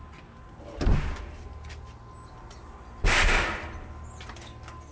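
Two door thumps about two seconds apart, the second a louder bang that dies away over about a second: a house door being opened and shut.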